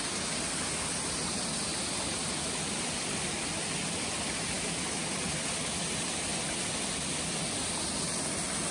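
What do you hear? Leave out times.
Waterfall and rocky creek: a steady rush of falling and flowing water.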